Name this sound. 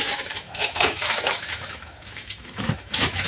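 plastic bag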